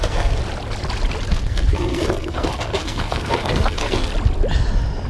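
Water lapping and sloshing against shoreline rocks, with a steady low rumble underneath and small scattered ticks.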